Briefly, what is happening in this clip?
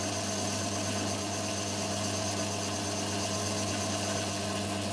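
Myford ML7 lathe spindle running at 500 rpm, turning a 50mm boring head whose carbide-insert boring bar takes a 40-thou cut in a mild steel bore: a steady machine hum with cutting noise and a high whine that comes and goes.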